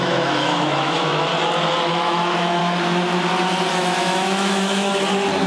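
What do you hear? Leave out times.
Several mini-truck race engines running together as one steady drone of overlapping engine notes, with little revving.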